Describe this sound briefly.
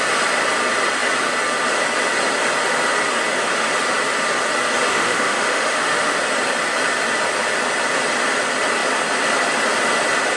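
Steady rushing noise of a jet aircraft in flight.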